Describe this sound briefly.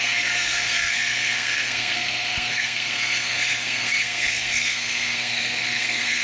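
Stick (shielded metal) arc welding with a 7018 electrode on a steel pipe joint: the steady crackling, frying hiss of the arc over a low hum.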